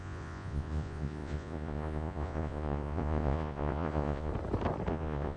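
Wind buffeting the microphone on a moving vehicle, over the rumble of driving on a dirt road, with many irregular thumps that grow louder through the stretch.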